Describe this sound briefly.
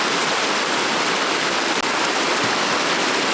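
Shallow river water flowing over a pebble bed: a steady, even rush of moving water.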